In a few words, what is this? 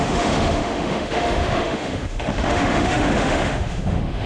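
snowboard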